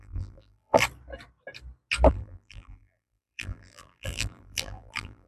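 A person eating with open-mouthed chewing and lip-smacking: an irregular string of sharp smacks with a short pause in the middle.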